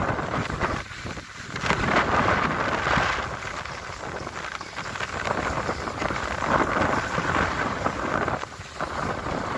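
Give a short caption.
Skis sliding and scraping over packed snow while descending a groomed cat track.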